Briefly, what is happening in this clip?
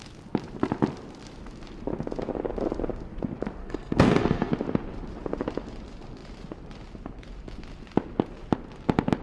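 Many fireworks and firecrackers banging and popping at once across a city, irregular and overlapping.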